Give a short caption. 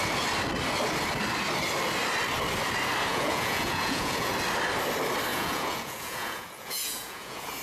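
Container freight train hauled by an EF210 electric locomotive passing close by: a steady, loud rush of wheels and wagons rolling over the rails with rhythmic clatter.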